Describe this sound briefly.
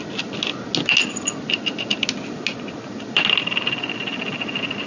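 Plastic bottle cap clattering and skittering on a hardwood floor as a kitten bats at it.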